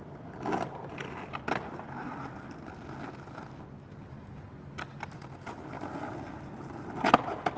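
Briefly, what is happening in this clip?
Skateboard wheels rolling over pavement, broken by sharp clacks of the board's tail popping and the wheels landing, several times.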